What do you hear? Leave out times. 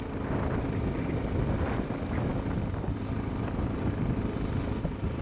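Honda XR650L's single-cylinder four-stroke engine running as the motorcycle is ridden along a dirt road.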